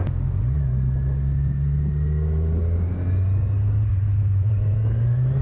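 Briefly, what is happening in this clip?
Kawasaki Z1000's inline-four engine running under way.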